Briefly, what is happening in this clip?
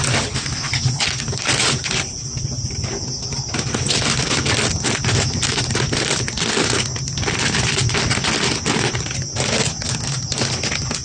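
Irregular crinkling, tearing and clicking of fish and shrimp being handled and cleaned by hand, in uneven bursts, over a faint steady high whine and low hum.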